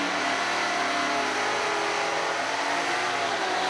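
A Super Stock drag car's V8 engine held at high revs during a burnout, with the rear tyres spinning on the pavement. It runs loud and steady, wavering slightly in pitch.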